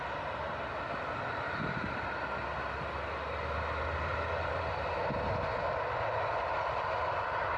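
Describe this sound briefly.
Boeing 737-800's CFM56 jet engines running on the ground.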